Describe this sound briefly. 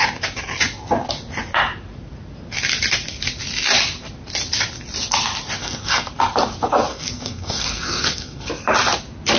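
A sheet of sandpaper being folded and pressed around an electric sander's base pad: quiet, irregular crinkling and rustling of the stiff paper as it is handled.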